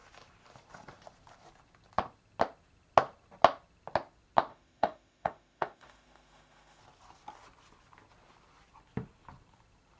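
A pair of leather Ugg loafers knocked together heel to heel: about nine sharp clacks at a little over two a second, with one more clack near the end. Softer handling rustle comes before them.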